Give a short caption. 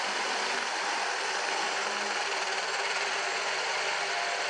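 Power drill running steadily, spinning a welding rod held in its chuck while the rod is sanded clean with sandpaper: a steady motor whine with a hiss.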